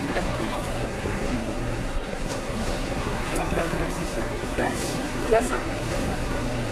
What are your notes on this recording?
Santa-Claus is giving chocolates in the very busy Paris Montparnasse station.